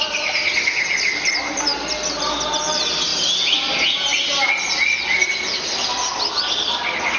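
Many caged songbirds chirping and singing at once: a dense, unbroken chorus of quick, high twittering notes and trills, with voices murmuring underneath.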